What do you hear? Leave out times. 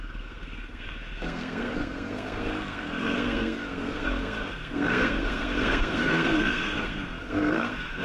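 Suzuki dirt bike engine ridden hard over rough ground.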